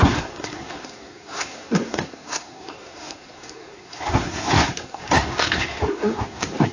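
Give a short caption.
Fresh bamboo shoots being dropped and packed into a woven plastic sack, with irregular knocks and rustling.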